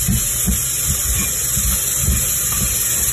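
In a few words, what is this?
food dredging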